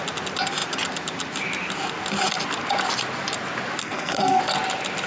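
Bicycle freewheel ticking fast and evenly while coasting, the clicks thinning out as it slows. A few sharp knocks follow, then a louder clunk with a brief metallic ring about four seconds in.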